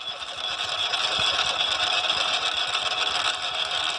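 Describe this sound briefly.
1929 Hercules Model S 1¾ hp hit-and-miss engine running slowly, governed down below its rated speed: a steady mechanical clatter of its gears and valve gear.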